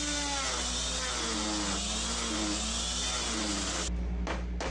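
Handheld rotary tool with a cutting wheel running and grinding, its whine wavering in pitch as it bites, cutting out small grooves that block the power-window motor's gear. About four seconds in it stops, and sharp taps follow, about three a second.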